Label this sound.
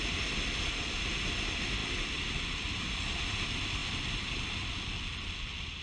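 motorcycle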